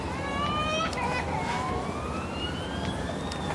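A faint wailing siren, its pitch rising slowly over several seconds and then falling again, over a low steady hum.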